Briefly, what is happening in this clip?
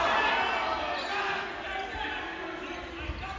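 Volleyball game sounds in an echoing gymnasium: players and spectators shouting and calling, with the thumps of the ball being struck and hitting the floor.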